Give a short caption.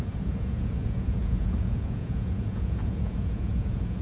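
Airbus A380 cabin noise at a window seat over the wing: a steady low rumble of engines and airflow as the airliner descends toward landing.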